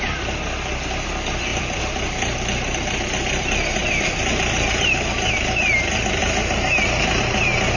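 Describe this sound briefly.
A flock of small birds calling with many quick, falling chirps.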